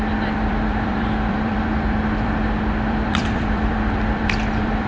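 Two sharp slaps of a volleyball being struck, about a second apart, a little past the middle, over a steady background hum.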